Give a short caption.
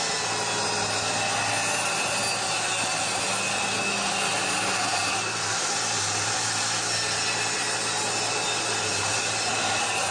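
A few sharp clicks and knocks as the table saw's rip fence is set.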